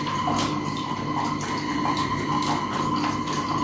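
Cooked black grape mash pressed with a wooden spoon in a plastic strainer, the juice dripping and trickling faintly into a steel pot, with scattered small clicks, over a faint steady hum. The juice is being separated from the pulp.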